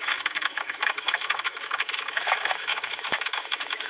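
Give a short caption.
Scattered small clicks and light metallic rattles of hand tools working on a car battery's terminals and clamp as the battery is disconnected.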